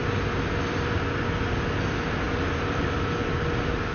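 Steady drone of running machinery with a constant hum, unchanging throughout.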